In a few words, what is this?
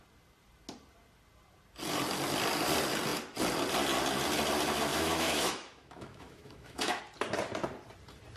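cordless ratchet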